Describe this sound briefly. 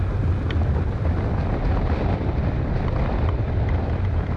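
Loud, steady wind rumble buffeting an action camera's microphone while moving along a road, with an even rushing noise over it.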